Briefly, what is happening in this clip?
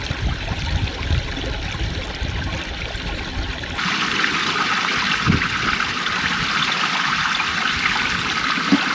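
Small hillside stream trickling and splashing over rocks.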